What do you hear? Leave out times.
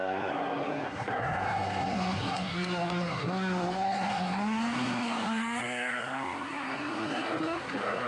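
Rally cars' engines revving hard on a hillclimb run. The pitch climbs through each gear and drops away sharply at shifts and lift-offs, several times over.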